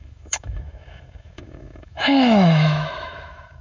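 A woman's long sigh, voiced and falling in pitch, trailing off into breath; it starts a little past two seconds in. A brief sharp click comes about half a second in.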